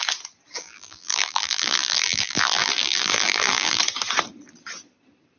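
A foil pack of 2023 Bowman baseball cards being opened by hand, its wrapper crinkling and tearing. The crackle is loudest in the middle and dies away about four and a half seconds in.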